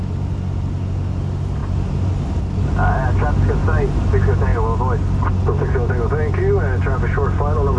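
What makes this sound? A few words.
airplane engine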